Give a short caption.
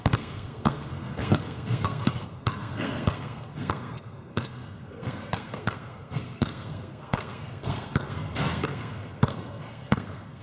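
Two basketballs dribbled at once on a sports-hall floor, bouncing in a steady, fast rhythm of sharp thuds, the balls alternating hand to hand.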